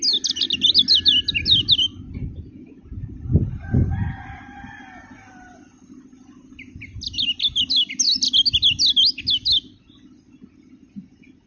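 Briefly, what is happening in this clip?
Caged kecial songbird singing three bursts of rapid, high chirping notes, each note falling in pitch.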